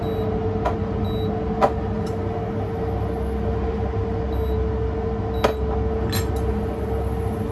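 Steady hum of an electric kitchen appliance motor, a constant mid-pitched tone over a low drone, with a few light clicks or knocks, the sharpest about one and a half seconds in.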